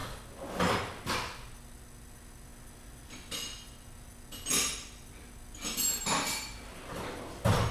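Hammer blows on a John Deere 317 garden tractor's drive shaft universal joint, driving it forward off its shaft: about eight irregular metal knocks, several with a brief ring, the heaviest about halfway through and near the end.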